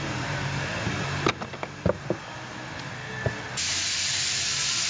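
Small plastic access cover in the rear trim being pried off its clips to reach the rear strut's top mount nut: a few sharp clicks and snaps over a steady hiss. The hiss grows louder and brighter near the end.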